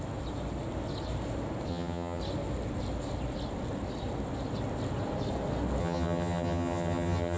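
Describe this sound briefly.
Outdoor ambience.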